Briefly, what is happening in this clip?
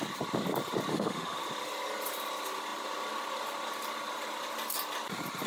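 Steel scissor-linkage arms of a folding attic ladder clinking and rattling against each other and the steel worktable as they are handled, in several short spells.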